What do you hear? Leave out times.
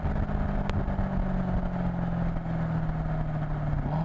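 Chevrolet Corvette V8 through its stock NPP exhaust.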